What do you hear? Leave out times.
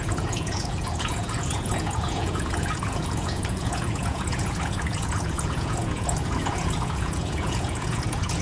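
Small garden fountain's water trickling and dripping steadily off its rim in thin streams, with many small drips.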